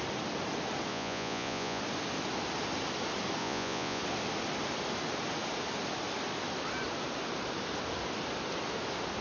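Ocean surf breaking and washing up a sandy beach, a steady, even rush.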